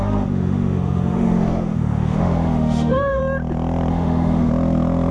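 Honda Grom's small single-cylinder four-stroke engine running steadily under throttle while riding on gravel, with a brief dip in the engine note about one and a half seconds in.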